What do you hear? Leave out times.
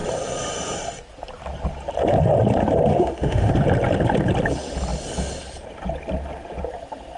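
Scuba diver breathing through a regulator, heard underwater: a short hiss on each inhale.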